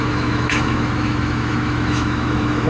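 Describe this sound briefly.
A handful of light, isolated clicks over a steady low hum.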